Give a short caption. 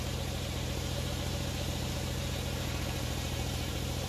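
Engine-driven circular sawmill running.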